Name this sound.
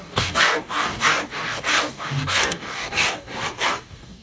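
fabric scraping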